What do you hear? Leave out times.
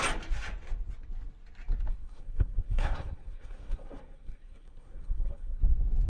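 A thin ribbed steel roofing sheet being handled and slid into place on the roof. It makes a few rattles, scrapes and wavering flexes of the sheet metal.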